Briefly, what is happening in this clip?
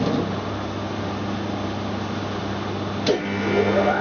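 Metal lathe running under power while a single-point tool cuts an 8 TPI screw thread: a steady machine hum with gear whine.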